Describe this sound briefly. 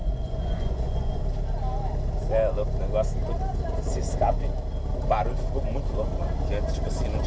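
Audi R8's mid-mounted engine running while the car drives, its pitch climbing and falling several times as it revs up and eases off, over a steady low rumble.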